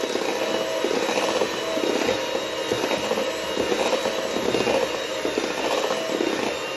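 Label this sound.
hand mixer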